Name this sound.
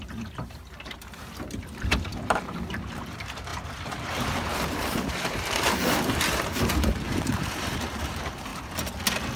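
water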